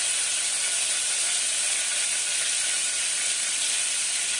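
Mustard seeds, cumin and crushed garlic sizzling steadily in hot oil: the tempering for a chutney.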